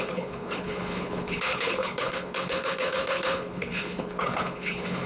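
A metal spoon stirring inside a plastic cup, clicking and scraping against the sides in quick taps, fastest from about one and a half to three and a half seconds in.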